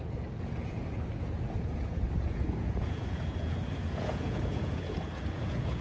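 Wind buffeting the microphone over water lapping around a small boat, a steady noisy rush. A faint, steady high-pitched tone comes in about halfway.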